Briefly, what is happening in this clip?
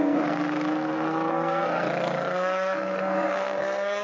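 Inline-six motorcycle engines accelerating hard through the gears, the pitch climbing steadily in each gear and dropping sharply at each upshift, in several clips one after another.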